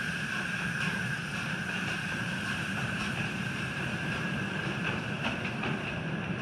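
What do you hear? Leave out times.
Tinkerbell-class 7¼-inch gauge live steam locomotive pulling away with its passenger carriages: a steady hiss of steam over a low rumble of wheels on the track.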